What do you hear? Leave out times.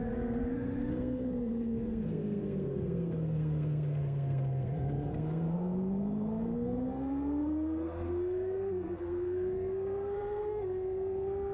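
Kawasaki ZX-6R 636's inline-four engine at high revs.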